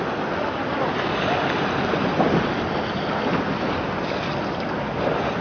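Steady outdoor wind and water noise, with wind rushing over the microphone and waves washing.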